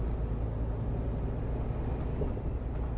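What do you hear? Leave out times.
Steady drone of a Mercedes-Benz Actros SLT heavy-haul truck cruising under load, heard from inside the cab: diesel engine and road noise.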